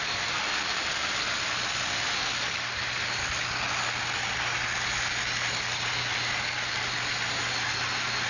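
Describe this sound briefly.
Battery-powered Thomas Trackmaster toy train running steadily along its track: a continuous even whirring noise with a low steady hum underneath.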